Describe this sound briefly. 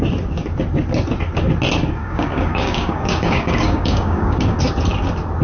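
Cardboard jigsaw puzzle pieces clicking and rustling as hands sift through loose piles and press pieces into place: a faint, irregular scatter of small clicks.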